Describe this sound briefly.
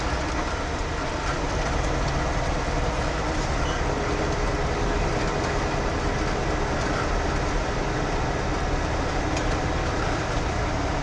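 Heavy truck cruising on a highway, heard from inside the cab: a steady low engine drone mixed with loud road and wind noise.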